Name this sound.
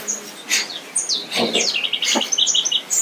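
breathing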